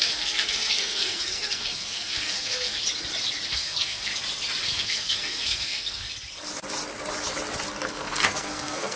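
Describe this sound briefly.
Running water as cold water flows through an immersion wort chiller sitting in the hot wort.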